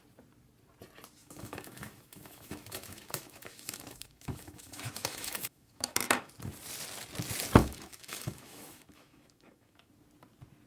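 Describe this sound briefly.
Plastic shrink-wrap and a cardboard box being cut, torn and crinkled open by hand, irregular rustling broken by sharp clicks and knocks.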